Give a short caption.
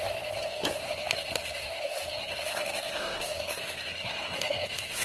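Night-time forest ambience: a steady high chirring of insects.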